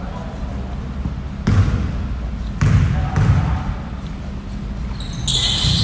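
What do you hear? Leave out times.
Basketball bouncing on a sports-hall floor, the knocks ringing in a large echoing hall.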